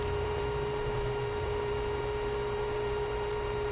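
Steady electrical hum, a constant tone over low background noise, with no distinct events.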